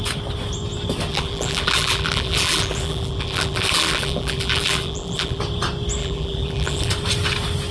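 A cat shifting about inside a wire live-trap cage, giving scattered clicks, scrapes and light rattles of the wire, the loudest a little before the middle. A faint steady hum runs underneath.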